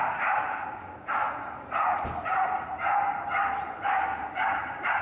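A dog barking over and over, about two barks a second, each bark echoing.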